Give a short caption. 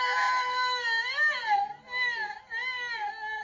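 A woman's crying and sobbing played back through a phone voice-changer app, slowed down and pitched up, so the sobs come out as wavering, whining tones.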